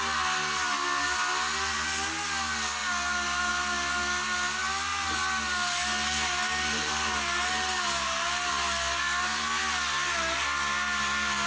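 Air-powered dual-action (DA) sander running steadily while it sands down body filler on a truck dashboard. Its whine wavers slightly in pitch as the pad is worked over the surface.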